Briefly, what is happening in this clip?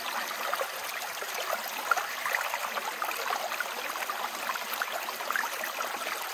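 Shallow forest stream flowing over rocks: a steady babbling and trickling rush of water.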